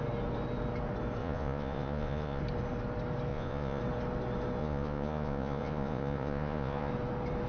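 Steady drone of engine and road noise heard from inside a car's cabin at a constant cruising speed, with an even hum that holds one pitch.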